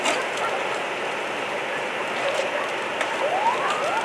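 Steady rushing noise of a large structure fire burning, with scattered faint crackles. About three seconds in, an emergency vehicle's siren starts a rising wail.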